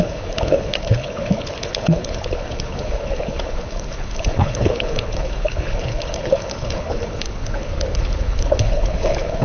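Muffled underwater water noise heard through a submerged camera, with scattered faint clicks and bubbling and a few low thumps, the sharpest about two and four seconds in.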